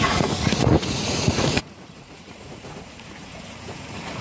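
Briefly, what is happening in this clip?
Ginger-garlic paste and tomatoes frying in oil and ghee in a large cooking pot.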